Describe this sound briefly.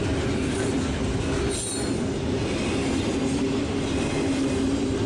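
Double-stack intermodal freight train rolling past at close range: steady wheel-on-rail noise of the well cars.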